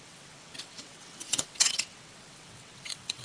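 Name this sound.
lock parts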